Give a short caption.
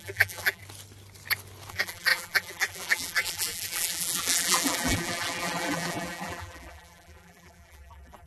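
Dogs wading and splashing in a shallow creek.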